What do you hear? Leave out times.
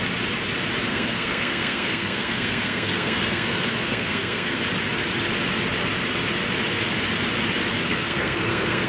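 Gopchang stir-fry sizzling steadily in a hot nonstick frying pan, an even hiss like rain.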